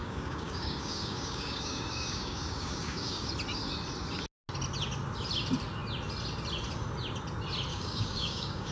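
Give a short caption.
House sparrows chirping in quick, repeated short notes over a steady low background rumble.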